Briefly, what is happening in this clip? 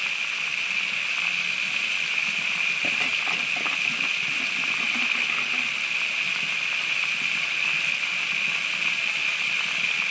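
Steady rush of water flowing down a pocket sluice over its riffles into a recirculating tub, with a few faint small knocks.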